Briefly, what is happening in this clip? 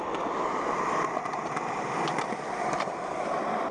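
Skateboard wheels rolling on an asphalt court, a steady gritty rumble.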